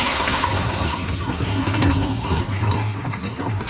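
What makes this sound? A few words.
water tap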